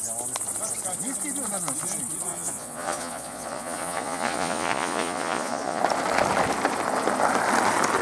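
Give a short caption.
Insects chirping steadily in a summer meadow.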